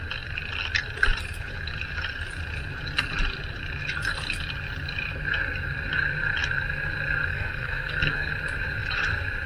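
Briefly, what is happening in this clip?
Sounds of a bicycle being ridden: a low rumble of tyres and air, with frequent short rattling clicks and knocks from bumps, over a steady high whine.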